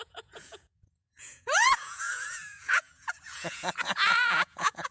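People laughing hard, with the laughter coming in quick breathy pulses. A little under two seconds in there is a loud, high-pitched rising squeal.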